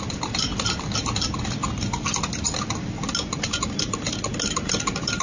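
Wire whisk beating a sugar, oil and milk mixture in a glass mug, its wires clinking quickly and repeatedly against the glass as the sugar is whisked until it dissolves.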